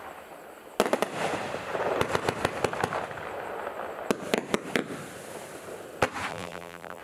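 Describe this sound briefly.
A 42-shot consumer fireworks cake (Shiny Star Sky Painter) firing volley after volley. Shots launch and break into dense crackling pops, in repeated waves with brief lulls between them.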